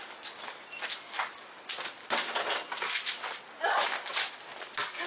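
Basketball being dribbled on an asphalt driveway: a run of sharp bounces, the last few coming about every half second, amid sneaker scuffs on the pavement.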